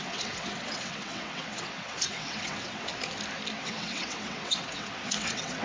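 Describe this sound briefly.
Fingers mixing rice and chicken curry on a stainless steel plate: scattered sharp clicks and clinks of fingers and a ring against the metal, over a low steady hiss.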